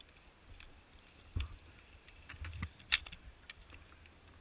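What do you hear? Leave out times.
Airsoft rifle firing five short full-auto bursts, each a rapid rattle of shots.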